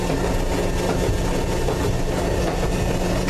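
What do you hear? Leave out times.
North Shore Line 749, an electric interurban car, running along the track at speed, heard from inside the car. The running noise is steady, with a faint steady hum under it.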